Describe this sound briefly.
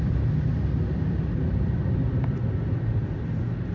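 Car driving, engine running with road noise.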